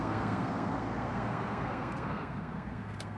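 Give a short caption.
Steady outdoor road traffic noise.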